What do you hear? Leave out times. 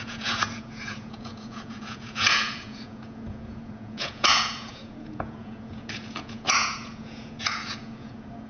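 Kitchen knife slicing a peach into wedges on a wooden cutting board.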